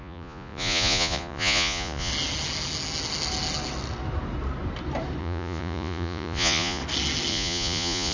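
Small cordless screwdriver running in several short spurts as it turns screws on the fittings of a combi boiler's main heat exchanger.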